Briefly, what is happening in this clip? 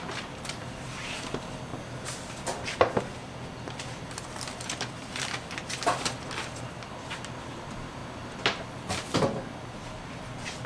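Parchment paper rustling and crinkling as it is peeled off a large baked sponge cake by hand, with many scattered sharp clicks and a few light knocks of handling.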